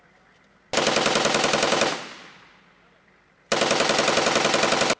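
Two long bursts of automatic fire from an M2 .50-calibre heavy machine gun, each a rapid string of heavy shots. The first burst ends with its echo dying away over about a second. The second starts about a second later and cuts off suddenly.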